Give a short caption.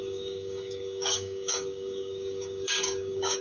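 A metal spoon clinking and scraping against an aluminium cake tin while spreading sauce over its bottom: a few irregular light clinks.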